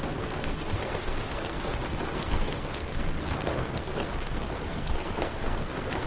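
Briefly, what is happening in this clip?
Steady rain falling on an umbrella held overhead, with many close, separate drops ticking on the canopy over a dense hiss of rain on the forest around.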